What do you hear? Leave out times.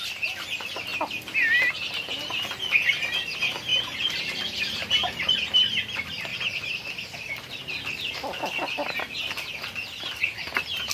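Backyard chickens clucking softly as they forage, with a steady high chirping running underneath.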